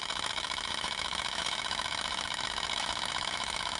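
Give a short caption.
Small glass-cylinder beta Stirling engine with a free glass displacer, running fast with a rapid rattling knock. The knocking comes from the glass displacer striking the thin, non-Pyrex glass cylinder wall. The sound starts abruptly.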